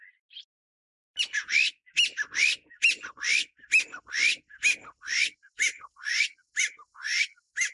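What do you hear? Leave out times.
Taiwan bamboo partridge calling.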